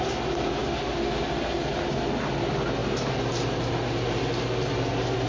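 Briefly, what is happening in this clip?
A steady mechanical hum with a low drone and a few faint clicks.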